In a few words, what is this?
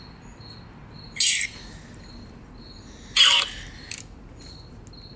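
cricket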